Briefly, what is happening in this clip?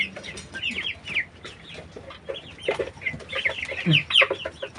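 A flock of young white broiler chickens peeping, many short falling high peeps overlapping.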